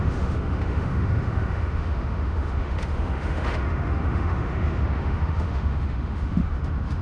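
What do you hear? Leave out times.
Steady low outdoor rumble, with a few light clicks and rustles as food and drinks are packed into a mesh bag at a car's open cargo area.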